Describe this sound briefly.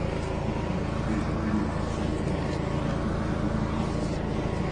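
High-pressure sewer jetter's engine and pump running at a steady pitch, with a few faint clicks over the top.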